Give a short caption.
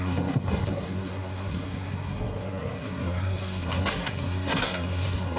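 JCB backhoe loader's diesel engine running steadily under load while the rear bucket digs and drags through soil and woody debris.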